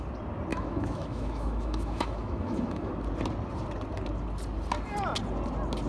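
Tennis balls being struck by rackets: sharp pops about two seconds in and again, loudest, about five seconds in, with a few fainter ones between, over a steady low rumble of outdoor background noise.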